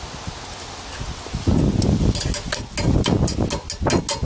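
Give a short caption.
Pliers working a rusted steel cotter pin out of a boat-trailer keel-roller shaft.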